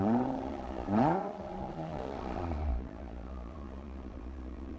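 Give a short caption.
Nissan GT-R R35's twin-turbo 3.8-litre V6 idling steadily through an Armytrix cat-back exhaust.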